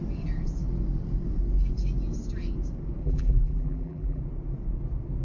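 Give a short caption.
Steady low rumble of road and engine noise inside a Mazda3's cabin while driving.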